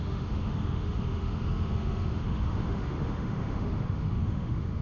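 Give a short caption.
Yamaha Avantiz 125cc fuel-injected scooter engine running on the move.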